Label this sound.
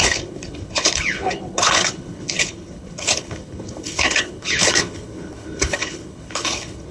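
shovel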